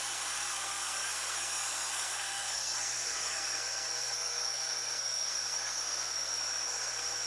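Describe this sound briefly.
Alexander Model 3A pantograph engraving machine running steadily while engraving a metal watch-dial blank: the belt-driven spindle gives a high whine over a steady mechanical hum. Its tone shifts slightly a few times as the cut goes on.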